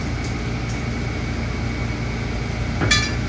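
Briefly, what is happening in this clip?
A steady low mechanical hum fills the room. Over it come a few sharp metal clinks from cable-machine handles, chain and clips being handled.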